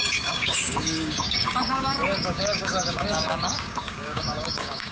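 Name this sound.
birds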